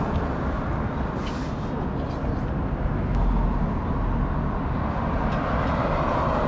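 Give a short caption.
Steady outdoor background noise with a low rumble, like road traffic going by.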